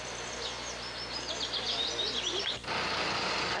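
A small songbird chirping a quick run of short high notes over steady outdoor background hiss. About three seconds in, the chirping stops and the background changes abruptly to a different hiss.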